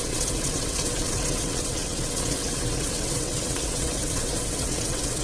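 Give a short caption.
Chopped onion, garlic and red pepper with tomato sauce sizzling steadily in olive oil in a stainless steel pot.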